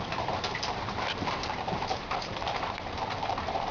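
Water dripping from building leaks, irregular drops tapping and splashing into buckets and puddles over a steady wash of running water, with two sharper, louder drops about a second in and about three seconds in.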